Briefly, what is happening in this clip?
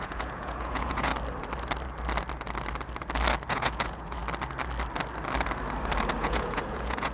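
Wind buffeting an action camera's microphone while riding a bicycle on asphalt: a steady deep rumble with hiss and scattered small crackles.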